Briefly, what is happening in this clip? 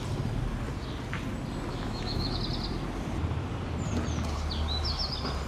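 Outdoor ambience: a steady low background rumble.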